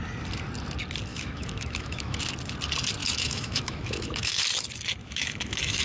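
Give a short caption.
Hand-held pliers clicking and scraping against a lure's metal hook as it is worked out of a fish's mouth, where the fish has swallowed it, with crackling handling noise.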